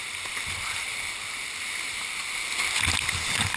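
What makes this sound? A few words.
river rapids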